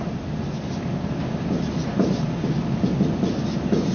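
Felt-tip dry-erase marker writing on a whiteboard: soft, faint scratching strokes as a short equation is written out.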